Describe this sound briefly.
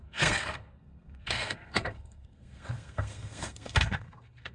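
Irregular clanks, clicks and scrapes of a wrench and other tools being handled against the metal underside of a golf cart, with a few sharper knocks among them.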